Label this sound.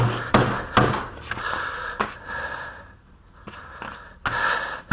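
mallet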